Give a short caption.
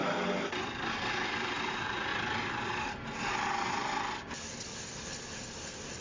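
Wood lathe spinning a wooden blank while a turning chisel cuts into it.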